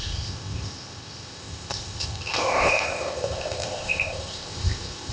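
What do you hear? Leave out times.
Footsteps and rustling through long grass and weeds.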